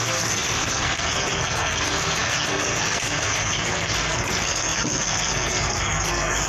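Butter and olive oil sizzling steadily in a frying pan, with rosemary frying in the bubbling fat and the odd pop.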